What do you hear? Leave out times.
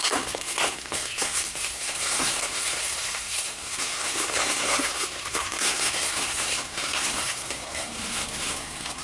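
Packaging of a computer speaker set being handled and unwrapped.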